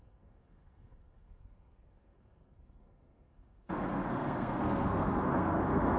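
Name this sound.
car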